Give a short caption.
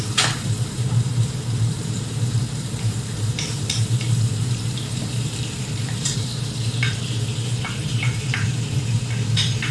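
Wooden spoon stirring ground beef and onion frying in a pot, with scattered light knocks of the spoon against the pot over a steady low hum.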